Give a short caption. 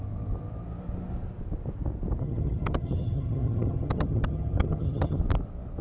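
Street traffic: a steady, loud engine rumble close to the microphone.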